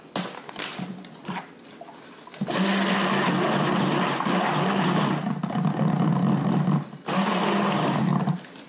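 Stick blender running in a small cup of soap batter, mixing in titanium dioxide: one burst of about four seconds, a brief stop, then a second burst of just over a second. A few light knocks come before it starts.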